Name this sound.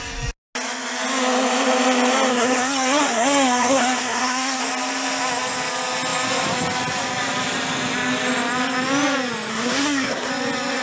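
drone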